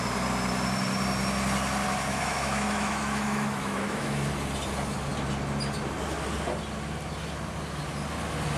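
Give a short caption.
Heavy diesel trucks driving slowly past one after another, their engines a low drone with tyre and road noise.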